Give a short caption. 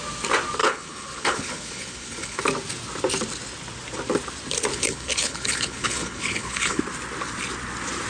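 Goats biting and chewing dry biscuits held out by hand: irregular sharp crunches and crackles, a few of them loud.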